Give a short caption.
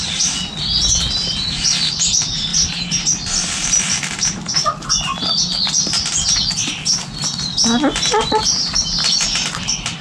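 Backyard chickens foraging around the microphone: many quick taps of beaks pecking, over continuous high bird chirping.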